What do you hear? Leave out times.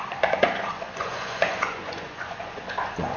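French bulldog eating from its bowl: irregular chewing and crunching with sharp clicks.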